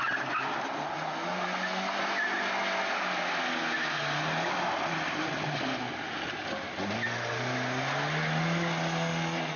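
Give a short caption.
Rally cars driven hard one after another: engines revving up and dropping back again and again through gear changes and lifts, with tyres skidding and squealing.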